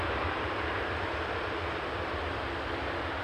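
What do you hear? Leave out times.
Jet engine noise from an Airbus A330-323X's Pratt & Whitney PW4000-series turbofans as the airliner moves away down the runway: a steady rushing roar over a low rumble, slowly fading.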